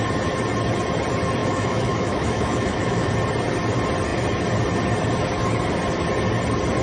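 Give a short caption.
Hydraulic iron chip baler (briquetting press) running: the steady hum and whine of its hydraulic power unit.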